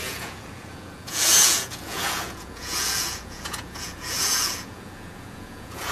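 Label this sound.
lab robot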